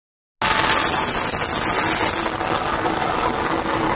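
Automatic LPG gas burner running: a loud, steady rushing noise that starts abruptly just over half a second in, with a high hiss that eases off about two and a half seconds in.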